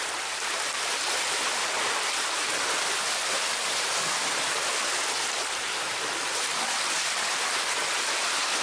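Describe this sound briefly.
Ocean surf.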